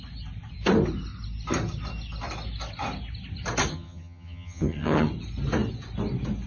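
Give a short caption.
Scattered metal knocks and clanks from a man climbing about on a steel truck flatbed and handling the parts of a homemade truck crane, over a low steady hum.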